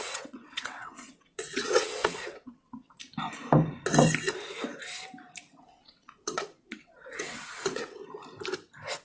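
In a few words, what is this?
slurping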